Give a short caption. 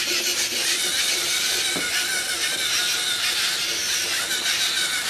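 LEGO NXT robot's servo motors and plastic gear trains running steadily as it drives along the line, a continuous mechanical whirr.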